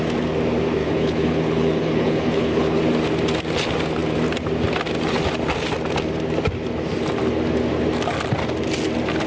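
Steady low hum under constant close crackling and rustling, the handling noise of plastic-wrapped groceries being jostled right beside the microphone.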